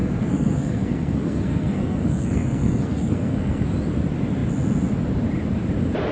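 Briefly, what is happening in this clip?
Outdoor ambience: a steady high-pitched insect trill, swelling a few times, over a low wind rumble, with a few faint bird chirps.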